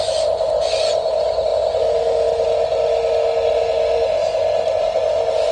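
Steady electric whine of a Huina RC dump truck's motors as it raises its tipper bed to dump gravel, with a second, lower whine joining for about two seconds midway and brief hisses near the start.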